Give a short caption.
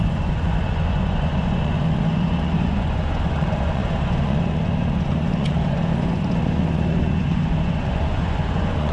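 Harley-Davidson Sportster SuperLow 883's air-cooled V-twin running steadily through its stock exhaust, with a continuous hiss over the low engine note.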